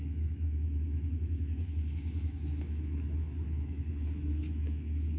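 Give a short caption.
Loud, steady low rumble with faint scattered clicks above it.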